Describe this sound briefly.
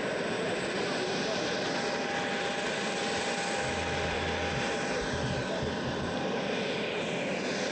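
Jet aircraft running on the apron: a steady high whine over a wash of outdoor noise.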